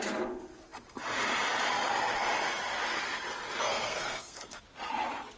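A metal oven door clatters as it is set down, ringing briefly. Then the hot whole roast lamb sizzles in the wood-fired clay oven for about three seconds, followed near the end by a short scrape as its clay dish is drawn out.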